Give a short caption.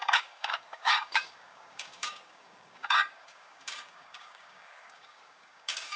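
Cast iron skillets clanking against the steel grill grate and each other as they are set down over a wood fire.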